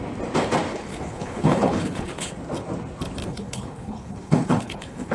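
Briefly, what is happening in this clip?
Electric train running at about 46 km/h on narrow-gauge track, heard from the front of the train. A steady rumble of wheels on rail is broken by irregular clacks and knocks.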